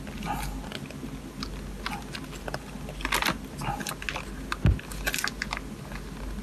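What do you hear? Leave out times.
A plastic tray of Korean instant microwave rice being handled: scattered crinkles and small clicks of thin plastic and film.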